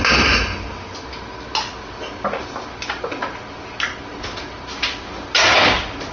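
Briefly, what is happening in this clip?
Kitchen utensil clatter: a spoon scraping and knocking against a plastic tub and other dishes. Scattered light clicks.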